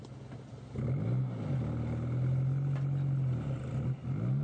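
Off-road competition 4x4's engine revved hard while the vehicle is bogged in deep mud, belching black smoke. The revs rise about a second in and hold high, then drop briefly and climb and fall again near the end.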